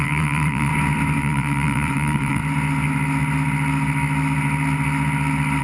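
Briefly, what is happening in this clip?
Electric motors and propellers of a tricopter whirring steadily in flight, picked up by its onboard GoPro camera.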